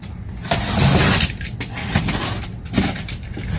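Packaging and boxed items being rummaged through and handled, rustling with a few sharp clicks and knocks, and a louder burst of rustling near the end.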